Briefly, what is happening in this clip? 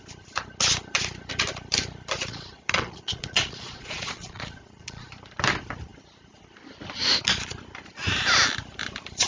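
A deck of tarot cards shuffled by hand: rapid, irregular clicks and slaps of cards against each other.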